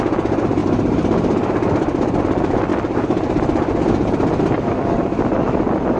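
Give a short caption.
Boat engine running steadily at speed with a fast, even pulse, over water rushing and splashing along the hull.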